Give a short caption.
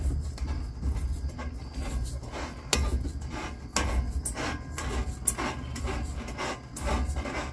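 Hands gripping and shifting along the metal rungs of playground monkey bars during hand-over-hand hanging moves.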